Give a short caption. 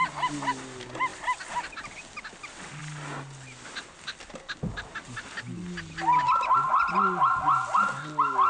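Birds calling: a run of short repeated notes.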